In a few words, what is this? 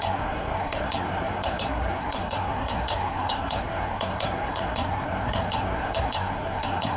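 button clicks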